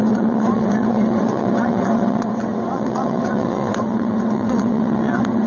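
Road and tyre noise inside a car moving at highway speed, picked up by a phone pressed against a back-seat window, with a steady hum under it. A few sharp ticks come about a second and a half apart from the middle of the stretch on.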